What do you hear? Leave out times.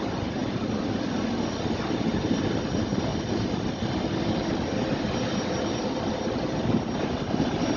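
Emirates Boeing 777's twin jet engines running at taxi power as the aircraft taxis and turns: a steady rushing whine made of several high tones.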